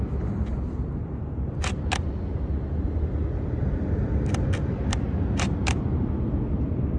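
Canon EOS 60D DSLR shutter firing about two seconds in, a quick double click of mirror and shutter. Several more sharp camera clicks follow in a loose run a couple of seconds later, over a steady low outdoor rumble.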